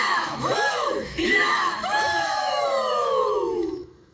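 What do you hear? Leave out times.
A crowd of onlookers crying out together in drawn-out, rising-and-falling voices.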